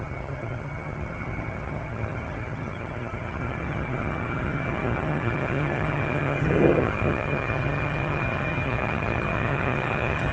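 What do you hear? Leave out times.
Jet airliner engines running: a steady high whine that rises slowly in pitch over a low rumble, growing gradually louder.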